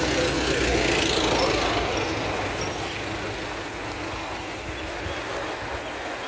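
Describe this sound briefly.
A motor vehicle driving past on the street.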